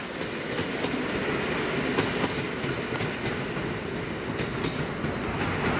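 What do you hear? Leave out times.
Koleje Śląskie 14WE electric multiple unit running past, its wheels clacking over the rail joints.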